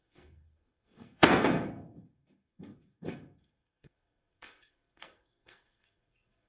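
Footsteps thudding on loose OSB sheets laid over wooden floor joists, heard from the room below: one heavy thud about one and a half seconds in, then two lighter ones. Lighter footsteps on a tiled floor follow near the end.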